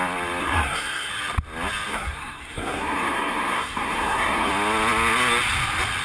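Dirt bike engine revving up and down with the throttle, heard from the rider's helmet, with wind noise over it. A sharp knock comes just under one and a half seconds in. The engine then eases off briefly and pulls hard again.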